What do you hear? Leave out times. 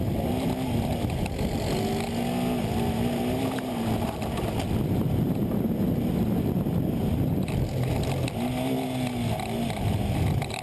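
Racing quad's engine, heard close from a camera mounted on its handlebars, revving up and dropping back again and again as the rider accelerates and backs off between turns.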